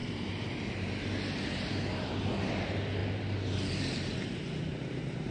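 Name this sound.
road traffic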